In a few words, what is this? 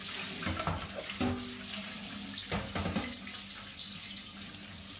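water tap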